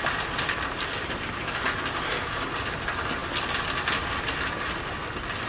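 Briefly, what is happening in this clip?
Steady rain falling on wet pavement and patio, an even hiss with scattered sharp drips.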